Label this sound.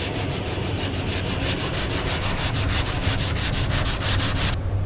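spray gun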